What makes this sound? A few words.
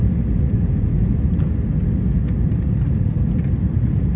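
airliner cabin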